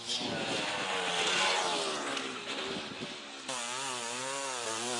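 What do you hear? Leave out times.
Yamaha YZ250 two-stroke motocross bike engine revving hard, its pitch climbing and falling over and over as it is ridden, with a couple of brief lulls.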